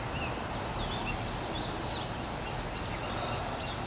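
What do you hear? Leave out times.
Outdoor ambience: scattered short bird chirps over a steady low background rumble.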